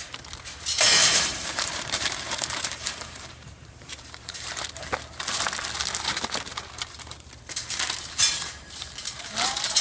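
Plastic bag crinkling as bread scraps are shaken out of it and the bag is folded, in several bouts of rustling, with one loud sharp knock about half a second in.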